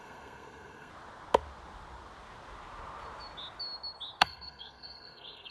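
Two sharp single strikes of a steel blade into wood, one a little under one and a half seconds in and one near four and a half seconds in; the second is an axe biting into a wooden chopping block. Small birds chirp over the second half.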